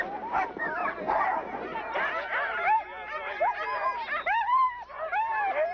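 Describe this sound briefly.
A team of sled dogs yipping, whining and barking over one another, many short rising-and-falling calls without a break: the eager clamour of harnessed dogs at a race start.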